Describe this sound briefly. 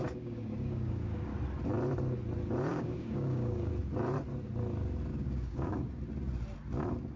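Lada Priora four-cylinder engines with loud aftermarket exhausts, revved in turn: the engine note rises and falls with throttle blips.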